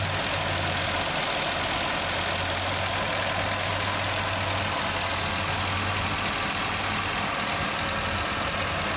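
Nissan Versa's four-cylinder engine idling steadily with the hood open, an even, unchanging hum.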